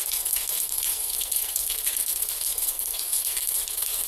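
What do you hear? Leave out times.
Gentle steady rain: a dense, even hiss of falling drops, sprinkled with many small individual drop ticks, with no thunder.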